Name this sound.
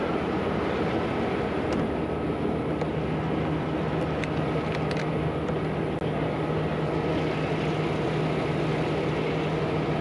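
truck engine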